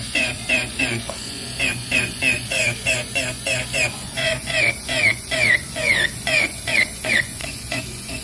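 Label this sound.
nail drill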